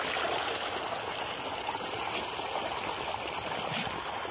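Water running steadily into a small concrete tub and churning its surface, with one sharp knock about four seconds in.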